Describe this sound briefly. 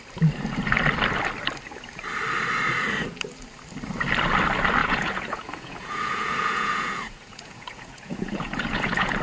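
Scuba diver breathing through a regulator, faint.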